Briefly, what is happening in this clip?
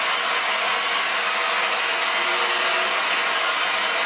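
Steam hissing steadily from LNER A2 Pacific steam locomotive 60532 'Blue Peter' as it stands.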